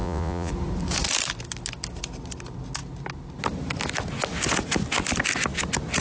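A brief rustle of a paper pastry bag, then a thick stack of printed paper pages thumbed through, the sheets flicking off the fingertip in a quick run of ticks from about three and a half seconds in.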